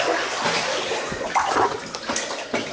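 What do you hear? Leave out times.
Feet wading through shallow water, the water sloshing and splashing with each step.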